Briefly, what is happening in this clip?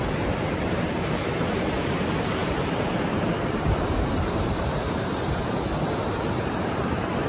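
Steady rush of water from a rocky mountain stream and its small waterfall, an even hiss without breaks.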